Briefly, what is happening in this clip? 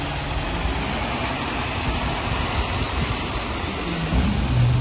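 Mercedes Actros 3240 tipper lorry's straight-six diesel engine running steadily while it powers the tipping hydraulics, raising the steel body until the load of asphalt planings slides out onto the ground.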